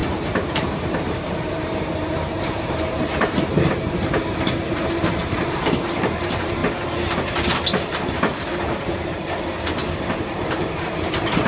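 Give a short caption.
A 1959 Gotha T57 tram car running along the track, heard from its driver's cab: wheels rumbling, with frequent clicks over the rail joints and a steady motor hum.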